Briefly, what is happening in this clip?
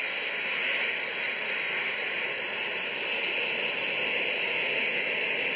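Soko G-2 Galeb's Rolls-Royce Viper turbojet running steadily. It is heard first from inside the cockpit as a steady roar with a low hum and a high whine.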